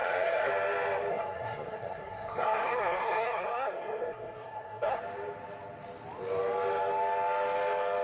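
Steam locomotive whistle sounding a chord of several tones in three long blasts, each sliding up in pitch as the valve opens. The last blast is the longest.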